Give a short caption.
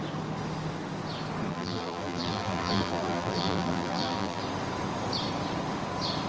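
Steady noise of motorway traffic mixed with the engine noise of an airliner on approach.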